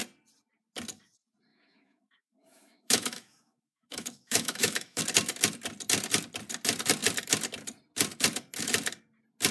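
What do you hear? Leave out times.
Typebar typewriter being typed on.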